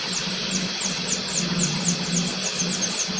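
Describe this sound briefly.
A house full of day-old broiler chicks peeping: a dense, steady chorus of short, high, falling chirps, over a faint low hum.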